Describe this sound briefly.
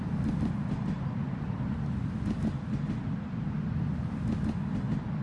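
Steady low rumble of a running vehicle, with faint irregular clicks over it.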